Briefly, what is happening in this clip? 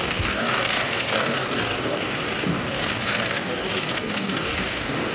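Indistinct chatter of many people talking at once, with a steady stream of faint clicks from press camera shutters.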